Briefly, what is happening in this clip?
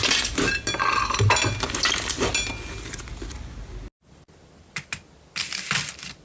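Slime being pressed, stretched and slapped against a ceramic plate: irregular sticky smacks and clicks, with the plate knocking.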